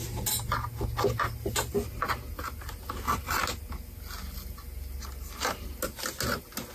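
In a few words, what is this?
chainsaw handling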